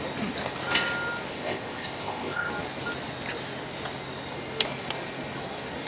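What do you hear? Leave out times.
Outdoor ambience: the indistinct murmur of a crowd of spectators over a steady hum of distant traffic, with a few faint short high tones and small clicks. No pipes or drums are playing.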